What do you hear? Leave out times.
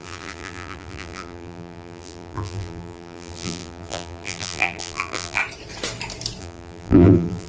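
A paintbrush scrubbing and dabbing on watercolour paper in short scratchy strokes.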